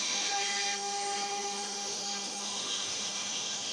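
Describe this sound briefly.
CNC router spindle running steadily while its bit mills grooves into a wooden door panel: a held high whine over the hiss of wood being cut.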